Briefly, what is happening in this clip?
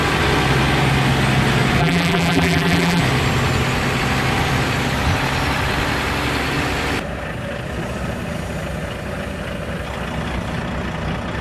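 Volvo FH16 timber truck's 16-litre straight-six diesel running steadily while it drives and manoeuvres.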